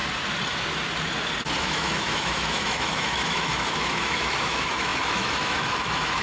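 OO gauge model diesel locomotive and coaches running on the track: a steady mechanical rumble, with a faint whine coming in after a brief dropout about one and a half seconds in.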